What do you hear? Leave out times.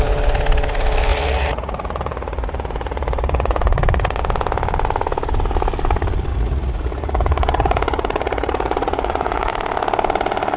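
Small piston-engined kit helicopters in flight close by: the engine drone and the beat of the main rotor.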